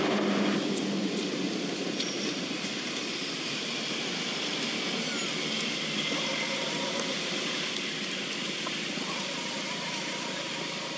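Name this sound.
outdoor ambience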